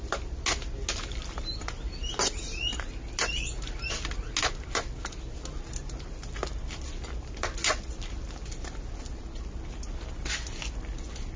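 A metal spoon stirring chicken-feet adobo in an aluminium wok, clinking against the pan's sides at irregular moments, with pairs of clinks about five and eight seconds in.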